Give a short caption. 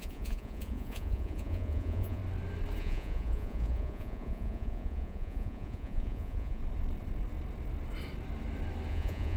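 Car engine and road noise heard from inside the cabin of a moving car.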